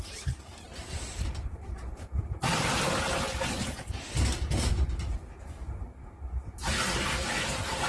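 Water poured from a small bucket into the tub of a single-tub washing machine, in two pours of a few seconds each, with a couple of sharp knocks about halfway through.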